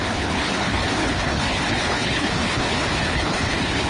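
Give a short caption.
Waterfall: the steady rush of falling water, a constant full-range wash of noise with no change in level.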